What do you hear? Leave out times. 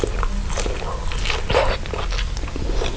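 Close-miked chewing of a mouthful of stir-fried rice vermicelli with fried tofu: a steady run of small wet mouth clicks and crunches, picked up by a clip-on microphone.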